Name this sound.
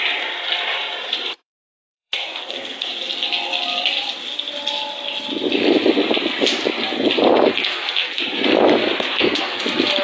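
rain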